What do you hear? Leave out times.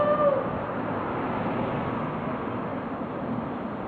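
Passing cars honking their horns in answer to 'Honk for jobs' protest signs.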